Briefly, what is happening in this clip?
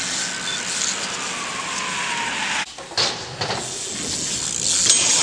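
BMX bikes riding on concrete: tyres rolling, the freewheel hub clicking, and sudden knocks and clatters of landings and grinds, in several short clips cut one after another.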